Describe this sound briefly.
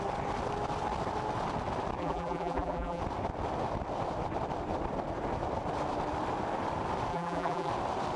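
Late Model Stock race car's V8 engine at racing speed, heard from inside the car over heavy wind and road noise.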